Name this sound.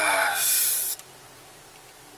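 sigh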